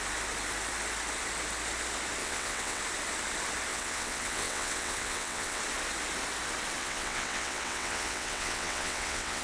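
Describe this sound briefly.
Shallow river water rushing and splashing over stony riffles, a steady even rush with no breaks.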